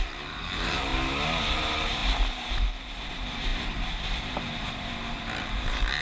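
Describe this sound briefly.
Motocross motorcycle engine revving up and down, its pitch rising and falling as the throttle opens and closes, over a steady rush of noise with scattered sharp knocks.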